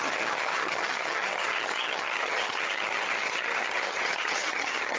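Audience applauding: many hands clapping together in a dense, steady patter that eases slightly near the end.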